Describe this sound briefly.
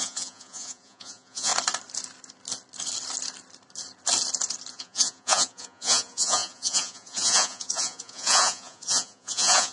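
A hand mixing dry fried flattened rice (chira) with chanachur and chopped vegetables in a ceramic bowl.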